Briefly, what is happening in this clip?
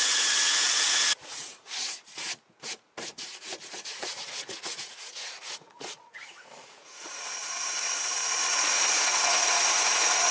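A homemade electric sander grinds the epoxy-coated fibreglass hull, its motor whine wavering with the pressure.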